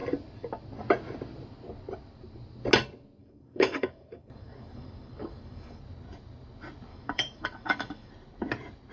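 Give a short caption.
Metal parts of a Speed-Vise being handled and fitted together on a workbench: irregular metallic clinks and knocks of metal on metal.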